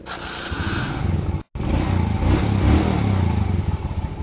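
Suzuki Smash/Shogun single-cylinder four-stroke motorcycle engine starting up about a third of a second in and running, louder in the middle and easing off near the end, with a momentary audio dropout early on. It runs fairly smooth, without the timing-chain clatter, now that the slack chain's tensioner has been packed out with a bolt.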